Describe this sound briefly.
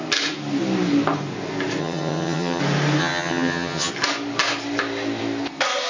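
Angle grinder with a sanding disc running against a pine board.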